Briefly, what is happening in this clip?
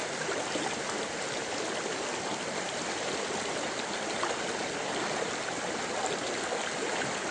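Running stream water flowing steadily, a continuous rushing hiss.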